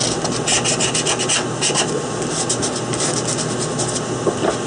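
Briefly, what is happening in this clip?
Green Faber-Castell Pitt big brush pen drawn across a paper-collaged art journal page in faint, short, irregular scratchy strokes, with some rubbing as the ink is blended in.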